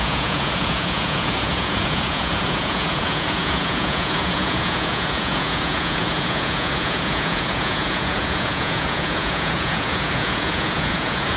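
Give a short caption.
Small waterfalls pouring down a mossy rock face and splashing into shallow pools: a steady rush of falling water, bright and hissy, with no change in level.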